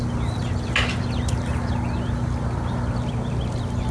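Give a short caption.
A young German Shepherd chewing and mouthing a raw chicken drumstick on pavement: soft intermittent chewing and tapping.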